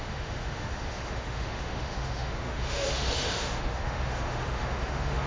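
Steady low outdoor rumble with a few faint high chirps, and a short hiss about two and a half seconds in.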